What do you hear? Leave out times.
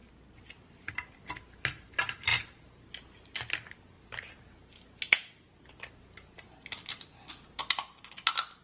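Boiled Dungeness crab shell being cracked and pulled apart by hand, with chewing: irregular bunches of small cracks and clicks.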